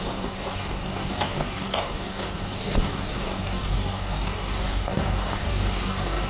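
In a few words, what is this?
aircraft engine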